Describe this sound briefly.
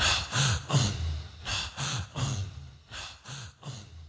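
Rhythmic breathy vocal chanting.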